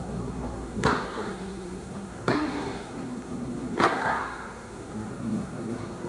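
Four .22 rimfire target rifle shots fired at irregular intervals from the 50 m prone firing line, each a sharp crack followed by a short echo.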